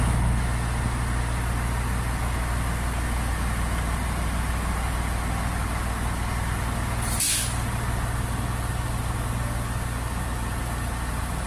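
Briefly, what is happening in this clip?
Kiya 141 track-inspection diesel railcar standing at a platform with its diesel engine idling steadily.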